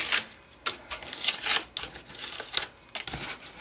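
Cut cardstock pieces being peeled off a sticky Cricut cutting mat and handled, making irregular papery rustles, scrapes and soft peeling crackles.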